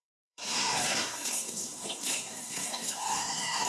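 Children shrieking and shouting on a spinning carnival ride over a noisy fairground din. A squeal slides down in pitch soon after the sound cuts in, and a long, high, held scream fills the last second.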